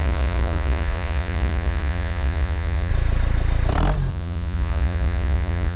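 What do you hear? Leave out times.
New Holland T5050's four-cylinder diesel engine running steadily, heard close to its upright exhaust pipe while the tractor moves.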